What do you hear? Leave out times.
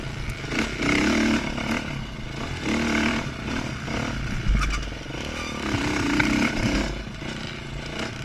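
Dirt bike engine revving up and down as it is ridden hard on a rough trail, with knocks and rattles from the bike.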